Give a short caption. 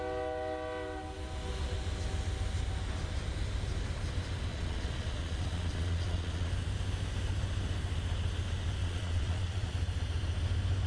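Freight cars rolling past with a steady low rumble.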